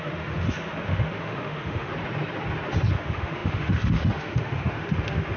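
Steady background hiss with soft, irregular low bumps and rustling from about two and a half seconds in: khaddar cloth being handled close to the microphone.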